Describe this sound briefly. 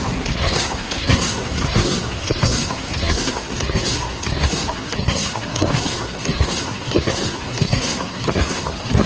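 LF 90 paper cup forming machine running.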